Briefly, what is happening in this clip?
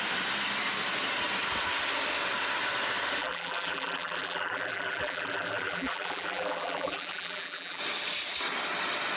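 Dyson Ball Animal 2 upright vacuum cleaner running steadily.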